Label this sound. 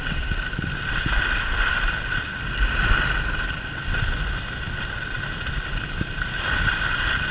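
skis on snow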